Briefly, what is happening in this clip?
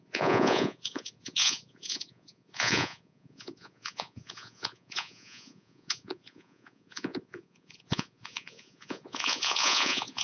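Foil trading-card packs being torn open and their wrappers crinkled, with the cards and the cardboard box handled in between.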